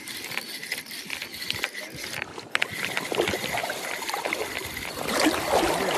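Spinning reel ticking as it is cranked in against a hooked fish, joined near the end by louder water splashing as the fish thrashes at the surface.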